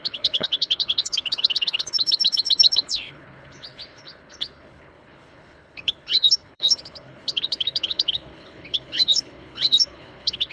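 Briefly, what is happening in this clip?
European goldfinch singing: fast twittering phrases of quick repeated notes, broken by short pauses, with a dense buzzy trill late on.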